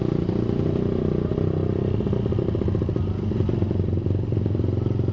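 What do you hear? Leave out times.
Motorcycle engine running as the bike rides slowly along a lane, a steady low drone.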